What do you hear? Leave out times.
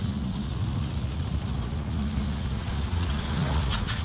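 Fine-grit wet sanding of fresh clear coat on a car body panel.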